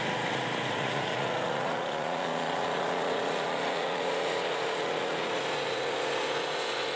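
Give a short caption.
1990 Chevy Silverado pickup engine running on a chassis dynamometer, its pitch climbing under load and falling back several times.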